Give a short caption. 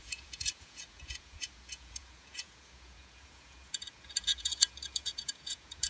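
Small metallic clicks and ticks from a Maxace Sandstorm V2 folding knife's titanium handle and lock being worked by hand.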